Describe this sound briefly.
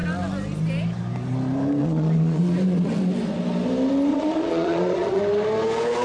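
A car engine accelerating on the street.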